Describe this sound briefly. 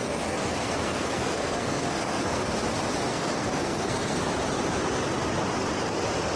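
Fast mountain river rushing over a rocky bed: a loud, steady rush of water.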